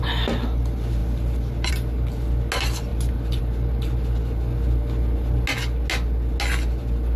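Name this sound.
cutlery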